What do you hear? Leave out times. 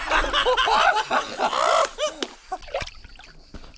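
Several men laughing and calling out.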